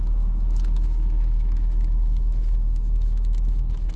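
Car running at low speed, heard from inside the cabin: a steady low rumble of engine and road noise, with a few faint clicks.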